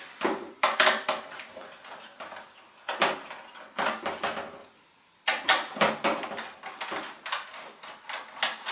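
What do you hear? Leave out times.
Small screwdriver working the screws out of the thin metal RAM shielding of an all-in-one PC, with clicks, scrapes and light metal clatter. It comes in bursts, with several short pauses between them.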